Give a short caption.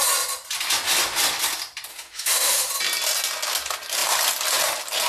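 Water running from a kitchen tap into a sink as things are washed under it, the flow stopping and starting a few times, with a few sharp clicks during a quieter pause.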